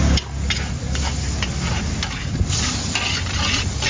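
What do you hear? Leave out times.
Metal spatula scraping and clanking against a blackened wok as noodles, bean sprouts and sauce are stir-fried, with the food sizzling throughout. A steady low hum runs underneath.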